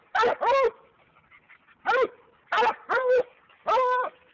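Redtick coonhounds barking on a raccoon: about six loud, short pitched barks, several in quick pairs, with brief pauses between.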